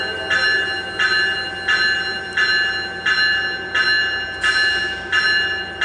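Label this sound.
train bell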